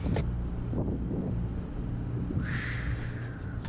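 A steady low engine rumble, like a motor vehicle idling, runs under a few knocks and a brief rustle of trash being moved about inside a dumpster.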